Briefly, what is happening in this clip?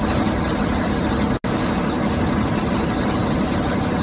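Mobile crane truck diesel engines running.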